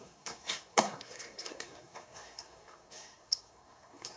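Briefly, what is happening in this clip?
Milling machine's spiral cutter cutting into a small metal part clamped in a vice.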